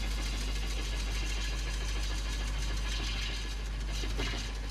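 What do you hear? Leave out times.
Gouge cutting a green birch bowl on a wood lathe.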